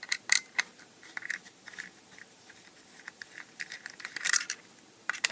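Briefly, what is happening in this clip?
Small precision screwdriver tip clicking and tapping against the components and circuit board of an LED strobe beacon, in scattered light ticks.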